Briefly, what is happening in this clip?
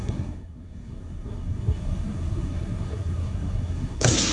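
Hot Wheels die-cast cars on an orange plastic track: a low rumble of handling with a few light clicks.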